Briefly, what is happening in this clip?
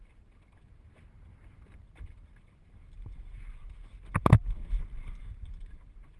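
Water lapping and splashing against a small sailing dinghy's hull, with a faint wind rumble.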